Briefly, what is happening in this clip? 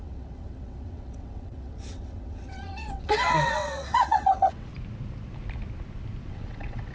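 Domestic cat meowing.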